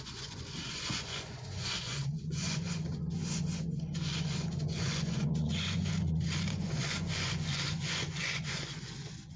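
Hands rubbing and squeezing a stretchy rubber crocodile squishy toy: repeated rubbing strokes at roughly two a second. A low steady hum runs underneath from about one and a half seconds in until near the end.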